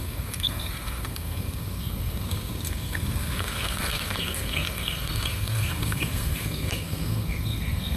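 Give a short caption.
Handling noise and scattered clicks from a baitcasting rod and reel being worked, over a steady low outdoor rumble.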